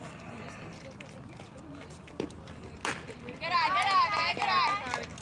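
A sharp crack of a pitched softball at home plate about three seconds in, with a fainter knock just before it. High-pitched girls' voices then shout for about a second and a half.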